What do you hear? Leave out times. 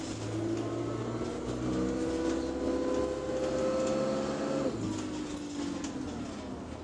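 Bus engine and driveline moaning as the bus pulls away.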